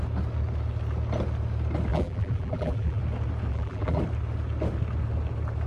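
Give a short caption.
JCB 3DX backhoe loader's four-cylinder diesel engine running steadily as the machine drives along a road.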